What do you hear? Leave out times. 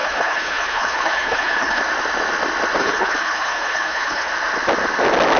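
An engine running steadily with a faint high whine over it, broken by a few loud knocks or bangs.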